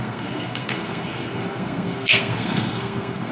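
Two short, sharp clicks over quiet room tone: a faint one about half a second in and a louder one about two seconds in.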